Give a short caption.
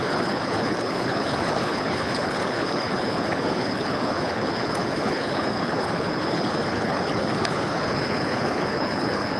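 Insects keep up a steady high-pitched trill.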